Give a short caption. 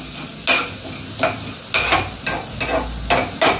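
A steel spoon stirring chana dal roasting in a little coconut oil in a small nonstick frying pan.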